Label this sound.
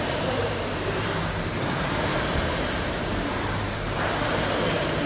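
rowing machine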